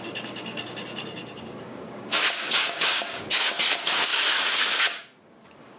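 A carborundum stone rubbing along the edges of a machined metal part to take off burrs. Then, about two and a half seconds in, a compressed-air blow gun hisses in several short blasts and one longer one, clearing chips from the part's slot, before cutting off.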